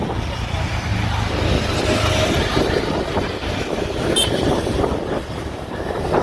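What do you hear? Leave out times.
Motor scooter riding down a street, its engine running under wind buffeting the microphone.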